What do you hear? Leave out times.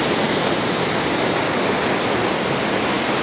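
Ocean surf washing on a beach, heard as a continuous, even rushing noise with almost no swell or break in loudness.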